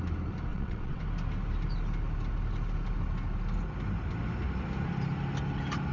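Pickup truck being driven, heard from inside the cab: a steady low rumble of engine and road noise, with a slight change in the engine note about three and a half to four and a half seconds in.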